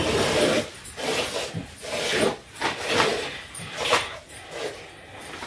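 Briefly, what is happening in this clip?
Hand-milking a cow.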